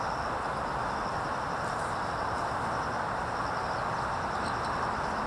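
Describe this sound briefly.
An insect trilling steadily at a high pitch, slightly pulsing, over a constant rushing background noise.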